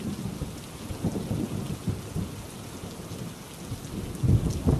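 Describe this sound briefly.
Heavy rain pouring steadily on a tin roof.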